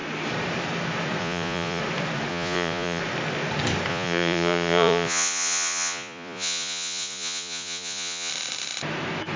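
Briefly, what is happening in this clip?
Power tools working sheet metal: a loud motor whine whose pitch drops and rises as the tool cuts, between stretches of harsh grinding noise.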